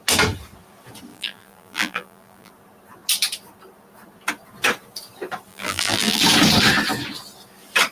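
Wooden tama bobbins on a takadai braiding stand knocking and clicking as they are moved, single clicks every second or so, with one longer, louder clatter about six seconds in.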